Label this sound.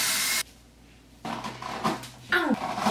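spray, voice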